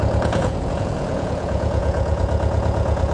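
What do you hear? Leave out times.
Mahindra Jivo 245 DI tractor's diesel engine running steadily.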